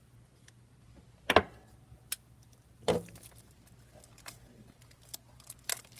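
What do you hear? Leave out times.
A knife cutting through a rubber bicycle inner tube while the tube is handled.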